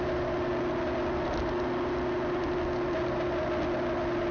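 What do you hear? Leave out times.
Motorcycle engine running at a steady cruise.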